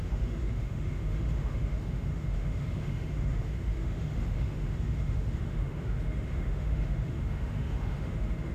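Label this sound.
engine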